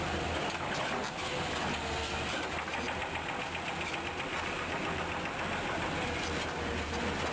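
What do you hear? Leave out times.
Diesel engines of a Komatsu PC200-8 Hybrid excavator and a Hino dump truck running steadily, with a steady whine over the engine note.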